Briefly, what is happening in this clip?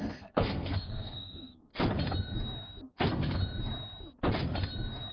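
AR-style rifle firing.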